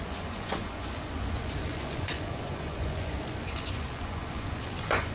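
A white Chinchilla Persian cat eating egg white from a hand: small wet clicks and smacks of chewing and licking, with two sharper clicks, one a little after two seconds in and one near the end.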